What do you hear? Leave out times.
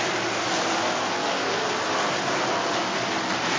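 A pack of winged 360 sprint cars racing on a dirt oval, their V8 engines running hard together, loud and continuous, with overlapping engine pitches rising and falling as the cars throttle through the turn.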